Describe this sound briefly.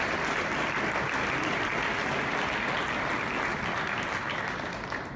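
Audience applauding in a concert hall.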